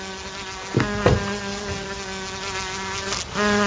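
Housefly buzzing in flight: a steady hum that breaks off briefly about three and a half seconds in and returns louder. There are two short faint sounds about a second in.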